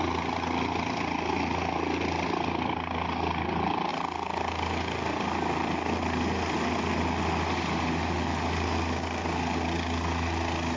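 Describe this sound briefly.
Light helicopter coming in to land.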